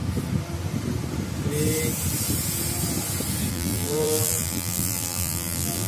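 Ballpoint pen scratching across paper as it rules lines along a metal ruler, a hissy scratching that starts a couple of seconds in and stops just before the end. A steady low rumble runs underneath, with a few short hums.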